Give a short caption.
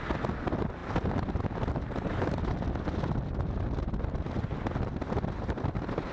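Strong wind buffeting the microphone: a loud, gusting low rumble.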